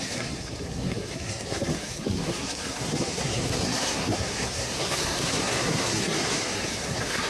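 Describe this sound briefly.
Wind buffeting the microphone over choppy open water, with waves lapping.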